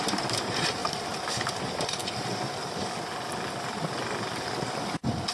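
Wind and sea noise around a small open boat, steady throughout, with a faint steady hum and scattered light clicks and knocks from handling the fishing rod and line. The sound drops out briefly about five seconds in.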